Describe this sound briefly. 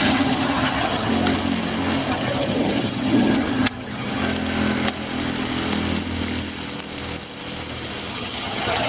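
Chopped ridge gourd and egg sizzling in a dark metal kadai.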